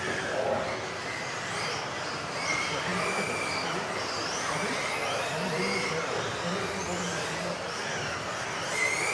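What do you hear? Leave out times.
Several electric RC off-road buggies of the modified (brushless motor) class racing on an indoor track, their motor whines rising and falling again and again as they accelerate and brake, echoing in a large sports hall.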